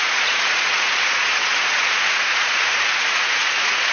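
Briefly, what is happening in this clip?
Audience applauding steadily.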